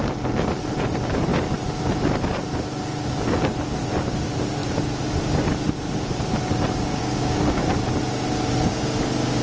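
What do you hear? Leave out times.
A 24-foot Radon boat running at speed: a steady engine drone under the rushing, churning water of its wake, with wind buffeting the microphone.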